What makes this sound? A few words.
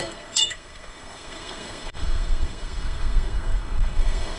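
tow hitch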